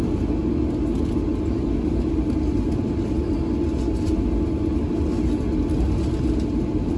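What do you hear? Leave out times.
Steady low rumble in the cabin of a Boeing 737-900 taxiing, its two CFM56-7B turbofans running at taxi power.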